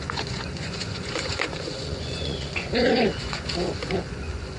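Month-old Icelandic Sheepdog puppies at play: one gives a short, loud call about three seconds in, followed by two softer ones. A few light taps and rustles come earlier.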